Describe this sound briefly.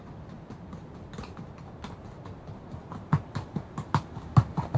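Hoofbeats of a single horse at a walk, approaching.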